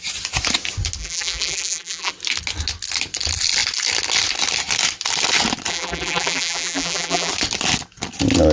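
Foil wrapper of a 1994 Topps Series 2 baseball card pack crinkling and tearing as it is ripped open by hand, a dense run of crackles.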